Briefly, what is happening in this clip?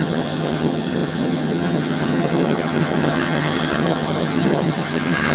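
Intermodal freight cars, double-stack container cars and trailer flatcars, rolling steadily past close by. Their steel wheels clatter over the rail joints, with a brief high wheel squeal now and then.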